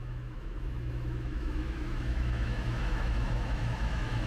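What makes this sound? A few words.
diesel train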